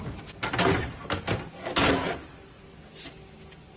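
Race car's engine cover being lifted off by hand: a few knocks and scraping rubs, then one loud knock about two seconds in.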